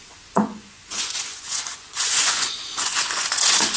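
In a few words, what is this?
plastic packaging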